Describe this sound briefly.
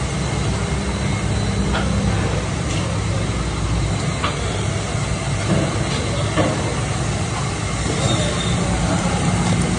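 Steady mechanical background hum.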